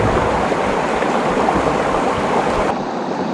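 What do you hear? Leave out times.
Shallow mountain stream running over rocks.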